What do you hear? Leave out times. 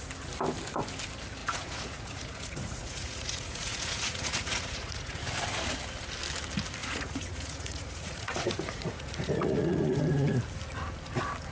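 Dry seasonings sprinkled by gloved hands over chopped vegetables in a steel tray: faint hiss and plastic glove rustle.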